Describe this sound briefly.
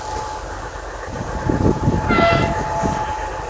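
Distant ST44 diesel locomotive (Soviet-built M62, two-stroke V12) running, heard as a low rumble that surges irregularly, with a steady high whine throughout.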